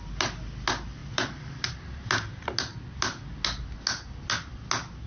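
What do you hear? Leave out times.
A knife chopping raw fish into pieces on a sheet laid over hard ground.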